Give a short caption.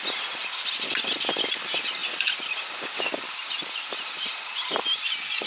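Outdoor bush ambience.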